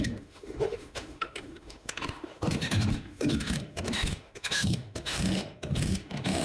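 Car wheel being hung on the hub studs with metal clinks and scrapes, then lug nuts being run down with a cordless ratchet in short whirring spins, one after another through the second half.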